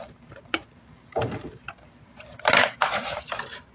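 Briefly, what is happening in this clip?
A cardboard Funko Pop box being opened by hand and the figure's clear plastic tray being handled: rustling and scattered clicks and taps.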